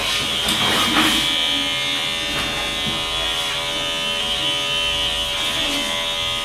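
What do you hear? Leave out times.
Electric hair clipper running steadily with a high buzz, with a few brief clicks along the way.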